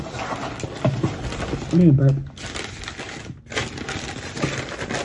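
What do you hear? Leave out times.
Paper food wrappers and a cardboard takeout box crinkling and rustling as they are handled.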